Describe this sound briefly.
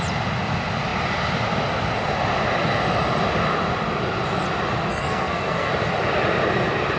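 Boeing 767-300F freighter's twin turbofan engines spooling up for takeoff.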